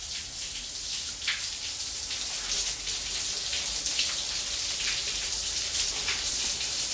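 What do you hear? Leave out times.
Steady hiss of falling water, like a shower spray or rain, with scattered drop splashes, growing slightly louder.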